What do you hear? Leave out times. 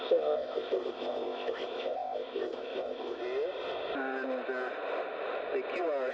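A distant amateur station's voice received on 40 metres through a Yaesu transceiver's speaker, thin and band-limited, over band noise with steady faint whistling tones.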